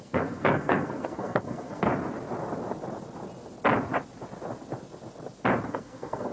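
Gunfire: about ten irregularly spaced shots, some in quick pairs, each with an echoing tail.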